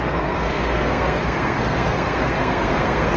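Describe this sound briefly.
Hurricane wind and rain: a steady roar of rain with low wind rumble buffeting the microphone.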